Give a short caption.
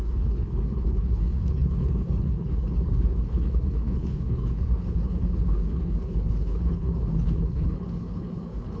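Cabin noise inside a Boeing 717-200 with rear-mounted Rolls-Royce BR715 engines: a steady engine hum over a heavy low rumble.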